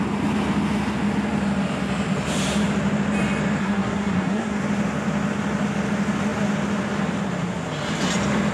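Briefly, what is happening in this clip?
Diesel engines of heavy construction machinery running steadily, with a strong constant hum.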